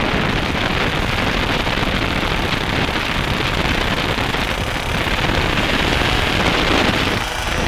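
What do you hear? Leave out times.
125cc two-stroke kart engine heard from the driver's seat.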